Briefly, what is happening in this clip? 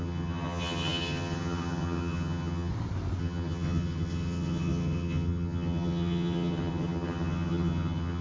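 Roadside traffic: a continuous low rumble of vehicle engines and tyres.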